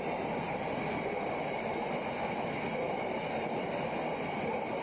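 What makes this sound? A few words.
train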